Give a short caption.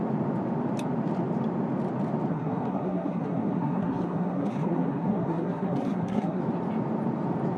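Steady cabin roar inside an Airbus KC-30A tanker in flight: engine and airflow noise heard through the fuselage, with a few faint clicks.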